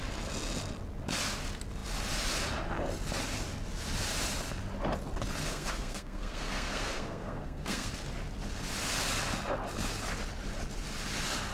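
A car wash sponge soaked with detergent, squeezed over and over close to the microphone: wet squelching with soapy water forced out, about eight squeezes with short pauses between them.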